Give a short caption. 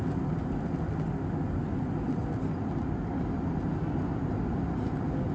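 Steady engine and airflow noise inside the cabin of an Airbus A320-family airliner in cruise flight.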